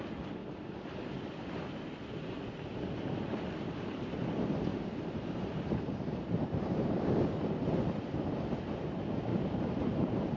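Truck driving along a rough gravel dirt road: a steady rumble of tyres and road noise mixed with wind buffeting the microphone, growing louder about four seconds in.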